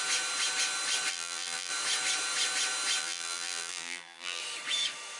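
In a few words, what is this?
CNC lathe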